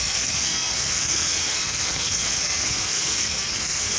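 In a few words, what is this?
angle grinder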